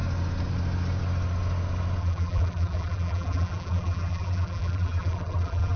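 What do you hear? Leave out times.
Truck's diesel engine heard from inside the cab while driving along a dirt road, a steady low drone.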